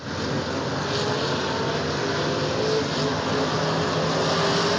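Street stock race cars' engines running hard as a pack of them races around the track, a loud steady engine din.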